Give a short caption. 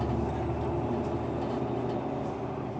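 Hino Blue Ribbon II city bus (PDG-KV234L2) heard from inside the cabin, its diesel engine running steadily over road and tyre noise.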